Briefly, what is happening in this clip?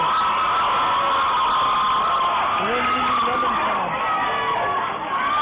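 Audience cheering and screaming loudly, with many overlapping shrill whoops and shouts.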